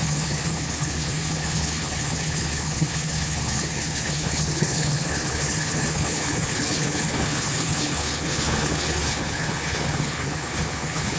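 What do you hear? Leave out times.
Dornier 228's Garrett TPE331 turboprop engines and propellers running steadily at taxi power, heard inside the cabin, with a steady low propeller drone.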